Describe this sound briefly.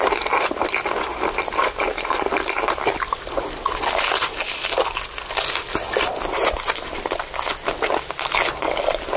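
Someone biting and chewing a crunchy hard-shell taco, a continuous run of crisp crunches.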